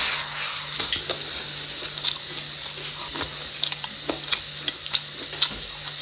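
Eating close to the microphone: chewing mouthfuls of potato rice with stir-fried peppers, with frequent light clicks of chopsticks against the bowl. A faint steady hum runs underneath.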